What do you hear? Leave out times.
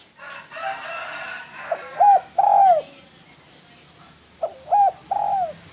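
Spotted dove (tekukur/derkuku) cooing.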